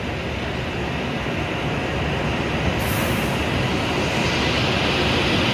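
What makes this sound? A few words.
train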